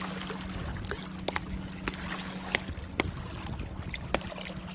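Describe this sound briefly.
Seawater washing and trickling among rocks in the shallows, under a low steady hum.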